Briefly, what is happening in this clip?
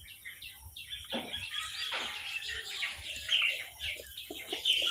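Chickens clucking and calling in the background, over the close-up mouth sounds of someone chewing food.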